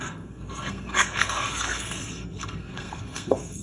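Soft rustling and handling noises of a paperback picture book as its last page is turned and the book is closed and turned over.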